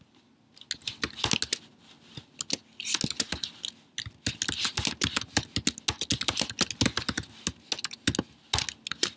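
Typing on a computer keyboard: quick runs of key clicks begin about half a second in and go on with short pauses.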